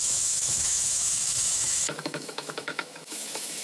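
Onion-tomato masala sizzling in oil in a ceramic-coated kadhai as a spatula stirs it, frying until the tomatoes break down and the oil separates. About halfway through the sizzle cuts off suddenly, leaving a run of spatula scrapes and taps on the pan.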